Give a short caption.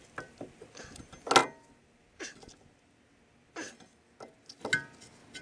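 Sharp metallic clinks and knocks from a threaded brake-caliper piston tool being handled against a rear brake caliper: about seven irregular hits, some ringing briefly.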